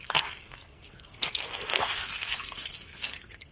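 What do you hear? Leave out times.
Shallow, muddy canal water splashing and sloshing as a long blade is jabbed and swung into it, in about four separate bursts with quieter gaps between.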